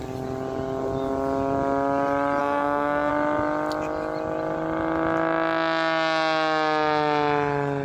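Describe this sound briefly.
Aerobatic display aircraft flying past overhead, the engine sound swelling and sweeping in pitch as each one passes.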